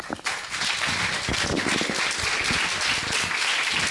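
Audience applause, starting about half a second in and going on as a steady patter of claps.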